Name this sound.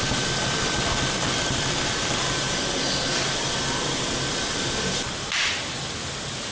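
ladle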